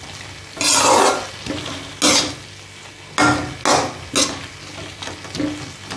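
Spatula stirring chopped bottle gourd in a speckled stone-coated pan. There is a longer scrape about half a second in, then several short, sharp scrapes against the pan, and fainter ones near the end.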